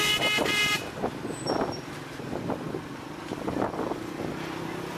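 A vehicle horn sounds twice in quick succession in the first second. Then comes steady street traffic noise with a vehicle engine running.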